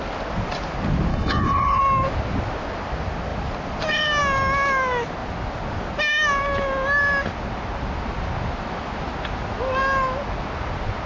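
A stray cat meowing over and over: about five drawn-out meows, one lasting over a second, the last one fainter.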